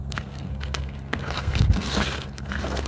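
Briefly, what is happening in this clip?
Woven plastic tarp being dragged back, crinkling and crackling with pine needles and twigs caught in it, with scattered sharper crackles.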